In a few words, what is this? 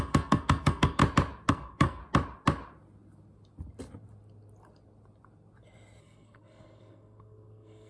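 utensil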